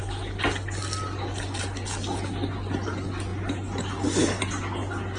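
A person chewing a bite of a soft bread sandwich with lettuce, quietly, with a short click about a second in and a brief low murmur about four seconds in.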